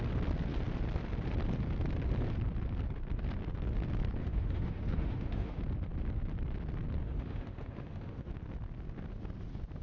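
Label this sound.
wind noise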